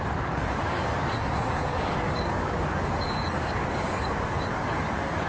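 Steady low outdoor background rumble, with a few faint, short, high bird chirps scattered through the middle.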